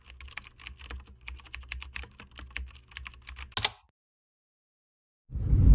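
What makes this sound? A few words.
keyboard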